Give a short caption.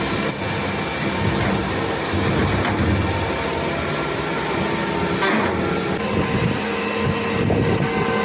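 Steady workshop machinery hum, with a few sharp knocks and clanks now and then.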